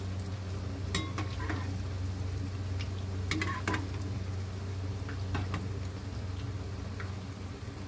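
Corn fritters frying in hot oil, a steady sizzle, while a metal spatula clinks and scrapes against the pan several times. A steady low hum runs underneath.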